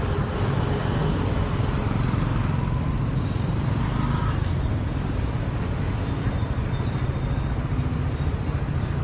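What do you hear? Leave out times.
Street traffic.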